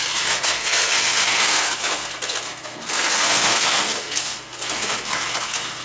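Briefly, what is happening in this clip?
Baking paper crinkling and rustling as it is handled and folded on a metal baking tray.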